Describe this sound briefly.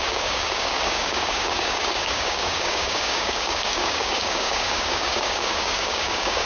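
Steady rain falling, an even wash of sound flecked with many small individual drop ticks, unchanging throughout.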